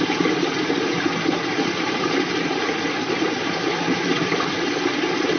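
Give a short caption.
Steady rushing background noise, even and unbroken.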